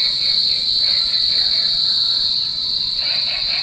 埔里鎮桃米里, Nantou County - Early morning
Frogs chirping, Bird calls, Cicadas cry, Chicken sounds